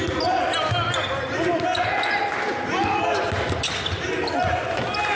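Live court sound in a basketball arena: a basketball dribbled on the hardwood floor and sneakers squeaking during half-court play, with short sharp bounces and squeaks over a steady hall background.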